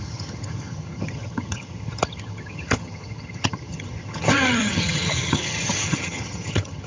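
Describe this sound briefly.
A cast with a fishing reel: a few clicks.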